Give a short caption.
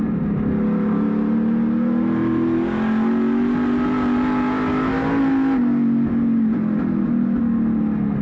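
Street stock race car's V8 engine at racing speed, heard from inside the cockpit: revs climb down each straight.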